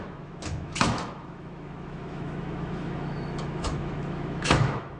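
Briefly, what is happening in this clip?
Hammer striking nails into a wooden board in two runs of quick blows with a pause between, over a steady low hum.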